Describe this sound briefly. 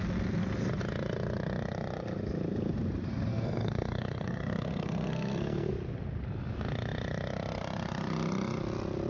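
Mini bike engines racing, heard from on board one of the bikes, rising and falling in pitch as the throttle opens and closes through the turns.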